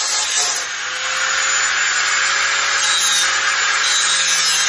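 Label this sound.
angle grinder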